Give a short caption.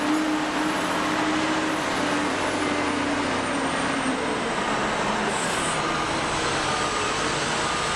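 Caterpillar 972M wheel loader's diesel engine running steadily as it works.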